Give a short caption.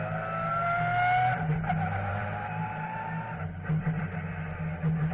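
BMW touring race car's engine heard from inside the cockpit, revving up under acceleration with a rising note.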